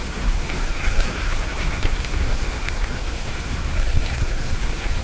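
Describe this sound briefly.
Outdoor wind rumbling on the camera microphone.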